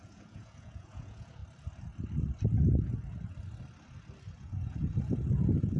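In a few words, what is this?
wind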